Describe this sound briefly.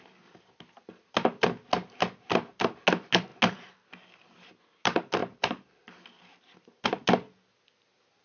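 A hand beating puff puff batter in a plastic bowl, mixing it smooth: sharp wet slaps in bursts, mostly three strokes at a time.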